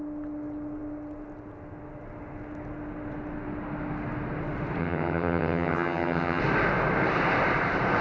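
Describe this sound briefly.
Jet airliner (Airbus A320) on its landing roll on a snowy runway.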